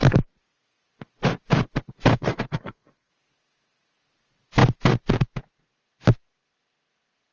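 Computer keyboard keystrokes: a single click, then a fast run of about ten, then a shorter run of about five and one last click, separated by silent pauses.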